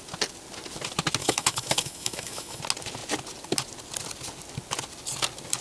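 Light plastic clicks and snaps as the thin plastic key-surround lattice of a Dell Latitude E7450 keyboard is pried up with a plastic guitar pick and fingers, its clips popping loose. A quick run of small clicks comes about a second in, then a few sharper single snaps spread through the rest.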